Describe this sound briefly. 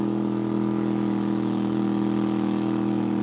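Modified garden tractor engine at high revs pulling the weight sled.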